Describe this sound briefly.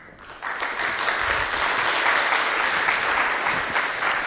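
Audience applauding in a lecture hall.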